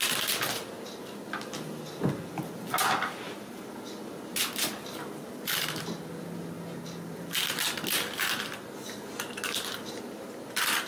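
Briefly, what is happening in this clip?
Ragdoll kittens scrambling and pouncing after a wand toy: short, scattered scratchy rustles and taps of paws and claws on the rug and on a sisal scratching post, about nine in all.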